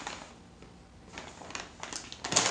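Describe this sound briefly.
Paper bag rustling and crinkling as a cat with its head stuck inside it moves about on a wooden table, in irregular scuffs and crackles.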